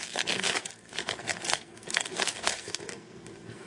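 Crinkling and rustling of a foil Yu-Gi-Oh booster-pack wrapper as the cards are handled. Dense crackles for about three seconds, then a softer rustle.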